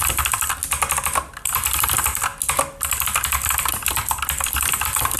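Fast typing on a Redragon Visnu K561 mechanical keyboard with clicky Outemu Blue switches: a dense run of sharp key clicks, with two brief pauses about one and a half and two and a half seconds in.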